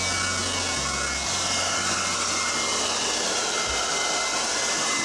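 Small battery-powered leaf blower running steadily, a rush of air with a thin high motor whine; it gets louder about one and a half seconds in.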